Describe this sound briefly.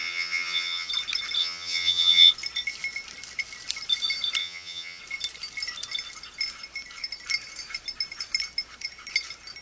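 A hunting dog's collar bell jingling with constant irregular shaking as the dog moves through the brush.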